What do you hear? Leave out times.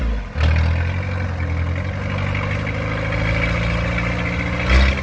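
Engine of a tracked rice-sack carrier running loud under load as it crawls over rough ground, its pitch rising and falling with the throttle.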